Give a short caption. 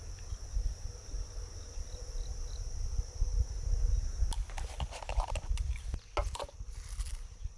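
Insects chirring steadily in the grass, with a low wind rumble on the microphone.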